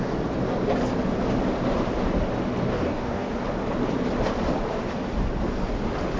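Surf and choppy water with wind buffeting the microphone, under the low drone of a Yellowfin 42's quad 350 hp Suzuki outboards running at speed through rough inlet water.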